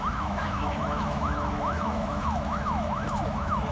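A siren yelping, its pitch sweeping quickly up and down about two and a half times a second, cutting off suddenly near the end.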